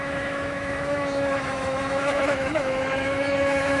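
Feilun FT012 RC racing boat's brushless motor running at speed: a steady whine that wavers briefly about two and a half seconds in.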